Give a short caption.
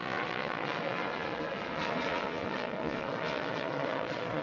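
A Boeing 737-700's CFM56-7B turbofan engines at climb power as the jet passes overhead after takeoff.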